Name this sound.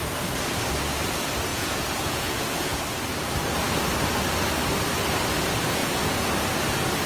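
flowing water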